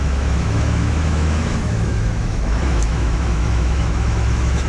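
Tata tipper truck's diesel engine running steadily while the truck drives along, heard from inside the cab as a low engine hum over an even haze of road and cab noise.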